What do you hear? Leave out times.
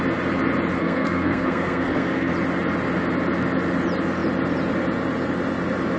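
Steady low drone of a river boat's diesel engine carried across the water, a constant hum over a background hiss.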